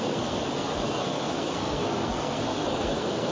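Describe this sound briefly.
Water rushing steadily over a spillway, an even noise with no breaks.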